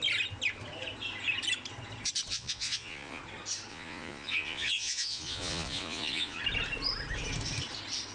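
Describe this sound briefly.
A large flock of budgerigars in a breeding aviary, chattering and warbling continuously. Many short chirps and squawks overlap without pause, over a low steady hum.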